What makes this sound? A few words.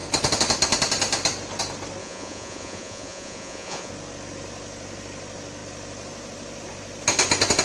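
hydraulic breaker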